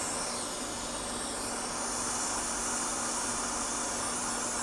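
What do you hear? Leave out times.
Hot air rework gun blowing steadily, an even airy hiss with a faint hum under it, as it heats the solder joints to lift a power connector off a circuit board.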